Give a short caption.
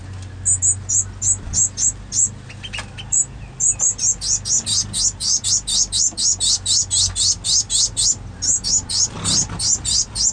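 Small aviary finches chirping.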